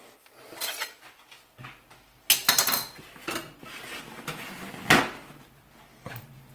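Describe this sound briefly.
Kitchen knife and plastic chopping board handled on a countertop.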